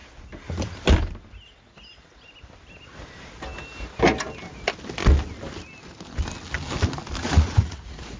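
An outside storage hatch on a Unimog camper box being opened and gear handled inside it: a series of separate knocks and thumps, about five in all, spread over several seconds.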